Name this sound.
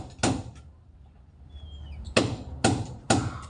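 hammer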